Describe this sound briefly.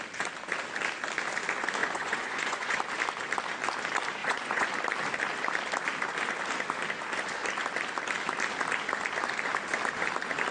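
Audience applauding.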